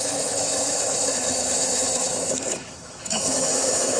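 Water from a garden hose rushing through the Citroën C6's cooling system as it is flushed out. It makes a steady hiss that cuts out briefly about two-thirds of the way in and then starts again.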